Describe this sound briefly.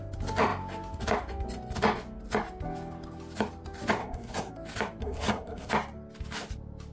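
Chef's knife chopping an onion on a wooden cutting board.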